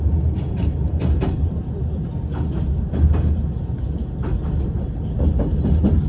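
Train noise: a steady low rumble with scattered clicks and knocks.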